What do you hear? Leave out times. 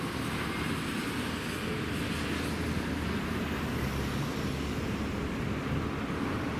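Steady noise of road traffic passing by.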